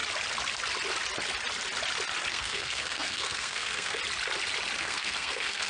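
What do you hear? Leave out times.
A small canyon waterfall running steadily as a thin stream over bedrock and splashing into rocky pools, a continuous hiss of water.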